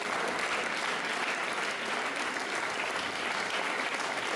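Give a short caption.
Audience applauding.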